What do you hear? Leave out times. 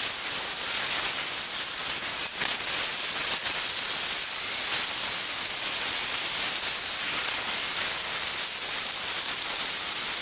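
Electric angle grinder with a thin cut-off disc cutting into the head of a steel rail: a steady, high hiss and whine of the disc biting the metal, easing briefly a couple of times.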